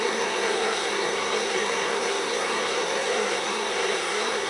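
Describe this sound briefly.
Black & Decker BDINF20C 20V cordless inflator's compressor running steadily on battery power, pumping air into a riding mower tire.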